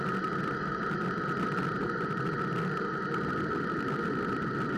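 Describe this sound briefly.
Bicycle disc brake squealing steadily at one high pitch under light, partial braking on a descent, over the rushing of its semi-metallic brake pads, carried loudly through the camera mount. The squeal is put down to the Centerlock rotor mounting.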